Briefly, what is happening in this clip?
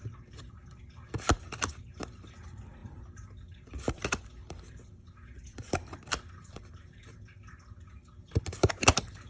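Baseball trading cards being flipped through by hand.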